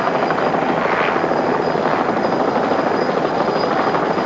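Light single-rotor helicopter's rotor and engine running steadily as it lifts off and climbs vertically, the collective lever raised to increase the pitch of the blades.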